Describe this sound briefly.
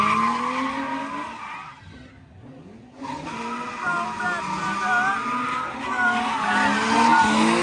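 Car engines revving hard over and over, with tires screeching as cars do burnouts and spin their wheels.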